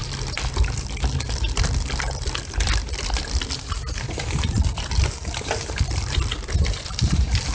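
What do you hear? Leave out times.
Bicycle tyres rolling over a gravel path: a continuous crunching, dense with small clicks and rattles, over an uneven low rumble.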